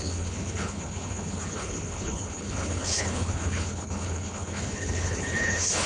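Steady low hum with a thin, constant high-pitched whine, the kind of electrical noise that sits under a close-miked recording, broken only by a couple of faint soft clicks about one and three seconds in.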